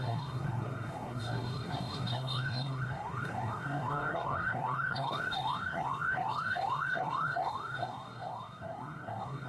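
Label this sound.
siren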